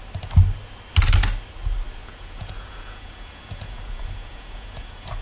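Scattered clicks of a computer keyboard and mouse, with a louder quick cluster of key presses about a second in and single clicks spaced through the rest.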